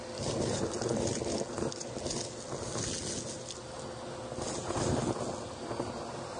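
Vacuum cleaner running with a steady whine, crackling and crunching as it sucks a loose mix of sequins, paper bits and beads off the carpet.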